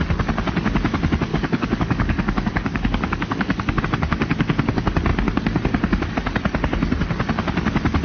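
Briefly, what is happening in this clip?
DJI Phantom 2 quadcopter's propellers and motors, heard close from the on-board GoPro, making a steady, fast-pulsing buzz as the drone descends slowly in failsafe auto-landing.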